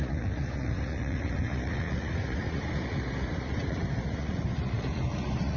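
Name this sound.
diesel engine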